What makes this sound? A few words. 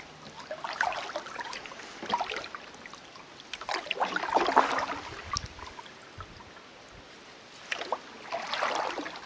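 kayak paddle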